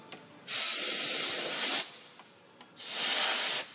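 Two bursts of compressed air from an air blow gun, the first about a second long and the second shorter, near the end. The air is blasting dirt out of the spring-lock garter-spring couplings on the A/C accumulator lines.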